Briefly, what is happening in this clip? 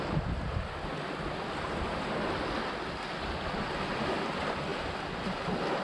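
Surf washing on a sandy beach, with wind buffeting the microphone.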